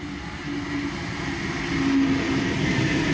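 Sydney Trains Waratah double-deck electric train drawing in along the platform, a steady hum with a higher tone over wheel-on-rail rumble, growing louder as it nears.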